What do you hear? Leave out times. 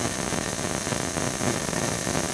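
MIG welding arc with solid (hard) wire running a root pass on steel pipe.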